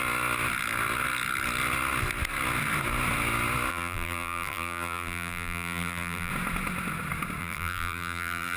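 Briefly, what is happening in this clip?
Sport quad's engine heard on board while it is ridden hard around a dirt motocross track, revs rising and falling repeatedly with a few short throttle lifts.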